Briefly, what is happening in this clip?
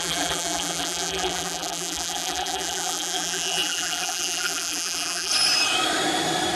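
CNC router spindle whining as a small end mill cuts into a wood board.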